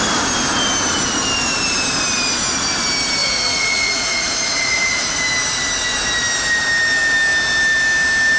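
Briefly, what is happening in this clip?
General Electric F110-GE-100 turbofan, uninstalled on a test stand inside a hush house, spooling down.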